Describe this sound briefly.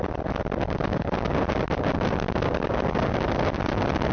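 Steady wind rush buffeting the microphone of a camera mounted on an electric racing motorcycle at speed, with no engine note.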